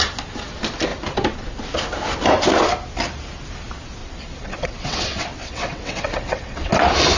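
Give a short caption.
Cardboard box packaging being handled and opened: flaps and an inner lid rustling and scraping in irregular bursts.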